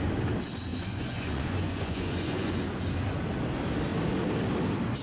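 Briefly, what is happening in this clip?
Double-stack intermodal container train rolling past: a steady loud rumble and clatter of freight-car wheels on the rails.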